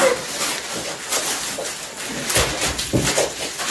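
Two children scuffling: faint rustling and shuffling, with two dull thumps about half a second apart a little past halfway.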